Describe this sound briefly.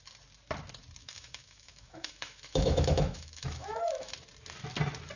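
A serving spoon knocking and scraping against stainless steel pots as meat in sauce is ladled onto rice.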